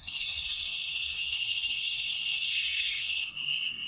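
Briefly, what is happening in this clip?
Bicycle bells rung by passing cyclists.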